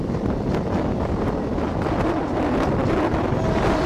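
Wind buffeting the microphone, held out of a passenger train running at full speed, over the steady rumble of the train.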